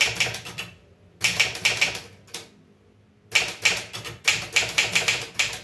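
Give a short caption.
Olivetti Studio 46 manual portable typewriter being typed on: fast runs of clacking keystrokes broken by short pauses.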